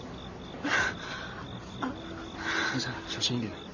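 Crickets chirping in a steady, evenly pulsed high trill, with a few louder short noises over it, about a second in and again near three seconds.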